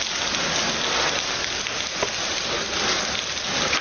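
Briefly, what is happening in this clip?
Steady hiss of rain falling.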